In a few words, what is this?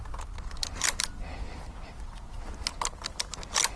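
shotgun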